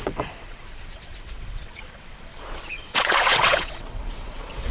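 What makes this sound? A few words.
water splash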